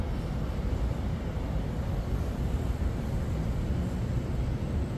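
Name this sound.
ambient noise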